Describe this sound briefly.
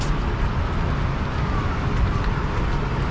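Steady city traffic noise: a continuous low rumble of road vehicles, with a few faint ticks.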